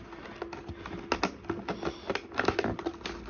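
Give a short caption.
Cardboard box and clear plastic blister packaging being handled and pulled open: a busy run of crinkles, taps and clicks.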